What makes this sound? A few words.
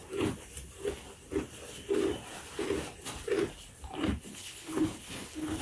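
donkey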